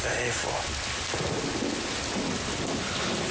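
Steady rain with a low rumble of thunder.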